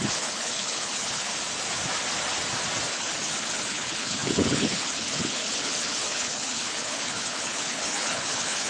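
Heavy wind-driven rain of a tropical storm, a steady loud hiss, with short low rumbles of wind about four seconds in.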